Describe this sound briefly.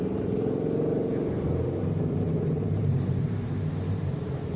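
Cars driving past through a city intersection.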